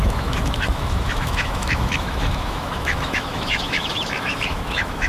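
Mallard ducks quacking in many short, repeated calls over a low rumble.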